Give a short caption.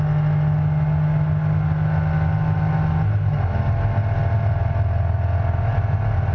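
Race car engine running hard at racing pace, heard from inside the cockpit.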